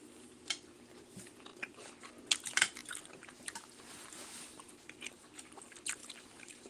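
Close-miked eating of noodle soup: quiet chewing with a few short, sharp clicks and smacks scattered through it.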